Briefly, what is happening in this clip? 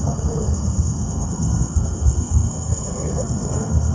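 Steady high-pitched chorus of insects.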